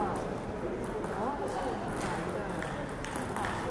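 Table tennis ball clicking off paddles and the table in a rally, several sharp clicks mostly in the second half, over background chatter of voices.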